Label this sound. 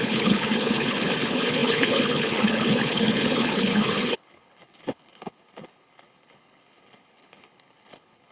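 lake water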